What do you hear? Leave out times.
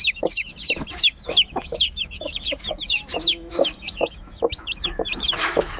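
Young chickens peeping: a dense, continuous stream of short high cheeps.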